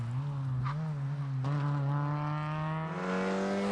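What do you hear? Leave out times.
Fiat Seicento rally car's small petrol engine driven hard, its pitch falling and rising again as the driver lifts, shifts and accelerates between corners.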